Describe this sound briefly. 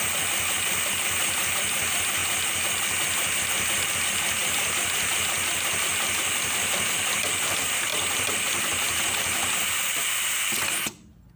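Heavy-duty Mitsubishi industrial sewing machine stitching through thick rope, running steadily at speed with a fast stitch rhythm and a few sharp clicks.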